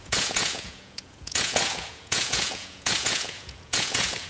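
Five suppressed shots from a Ruger Mark IV 22/45 Lite .22 LR semi-automatic pistol, fired roughly a second apart. Each shot starts suddenly and dies away over about half a second.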